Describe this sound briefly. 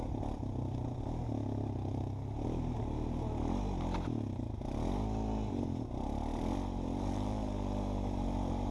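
Honda ATV engine running under way, its pitch rising and falling with the throttle as it rides along a trail.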